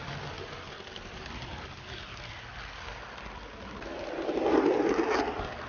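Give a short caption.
Model train running along the track: wheels on the rails and the locomotive's motor, heard from a car coupled right behind the locomotive.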